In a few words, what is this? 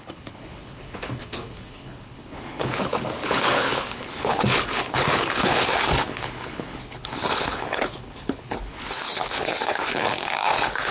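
cardboard box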